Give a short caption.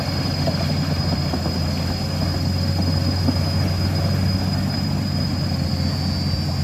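Komatsu hydraulic excavator's diesel engine running steadily as the machine tracks through a flooded mud pit, growing gradually louder as it comes closer.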